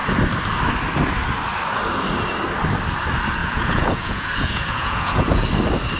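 Wind gusting on the microphone, with irregular low buffeting over a steady rushing noise.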